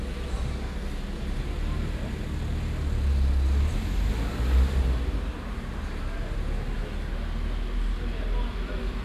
On the main street of the small village in the night. Cars and passengers passing by, a group of young men sitting and talking on the stairs to the old church. The sound of the 22.00 hour bell.
international village scapes - topographic field recordings and social ambiences